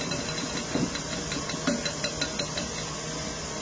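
Electric mixer motor running steadily, beating margarine and sugar. Over it come light taps and scrapes of flour being poured from a ceramic bowl into a plastic sieve, scattered through the middle of the stretch.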